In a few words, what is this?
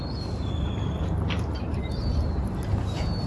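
gull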